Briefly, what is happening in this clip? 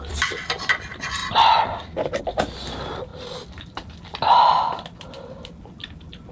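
Close-miked eating of hot instant cup noodles: first small chewing and chopstick clicks.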